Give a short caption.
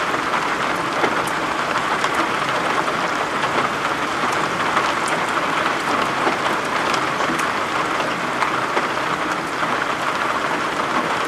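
Steady rain falling: an even hiss with a few faint ticks of single drops scattered through it.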